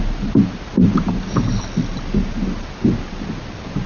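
Small waves slapping against a plastic fishing kayak's hull, with irregular low knocks and thumps, the loudest about a second in.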